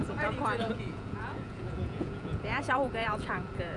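Voices talking over a steady low rumble from the bus and street traffic.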